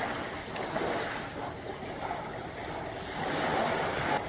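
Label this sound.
waves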